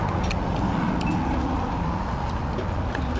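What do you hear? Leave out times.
Steady low background rumble, with scattered sharp clicks from eating: a spoon against bowls and chewing.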